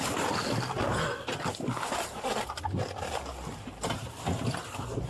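Knocks, thumps and rustling of a body-worn camera and an officer's duty gear jostling as he gets into the driver's seat of a patrol car, with a louder thump about a second in.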